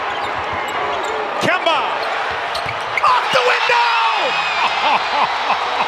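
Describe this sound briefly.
Basketball being dribbled on a hardwood court, with sneakers squeaking over the arena crowd's steady noise.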